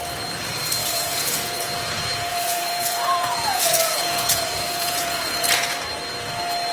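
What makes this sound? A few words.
vacuum cleaner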